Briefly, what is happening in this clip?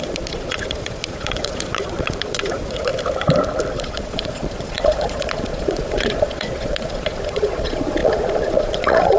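Underwater ambience picked up by a camera held below the surface: water sloshing and gurgling in slow swells, with scattered sharp clicks and crackles throughout.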